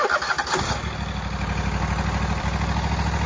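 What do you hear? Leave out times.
Kohler engine on a Wright stand-on mower being cranked and starting.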